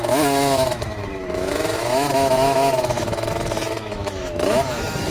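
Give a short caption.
Small 50cc two-stroke kids' auto motocross bike engine revving up and down as it rides along a dirt track, its pitch rising and falling repeatedly.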